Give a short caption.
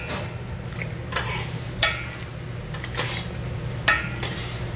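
Egg batter frying on a flat-top griddle with a steady sizzle, over a low steady hum.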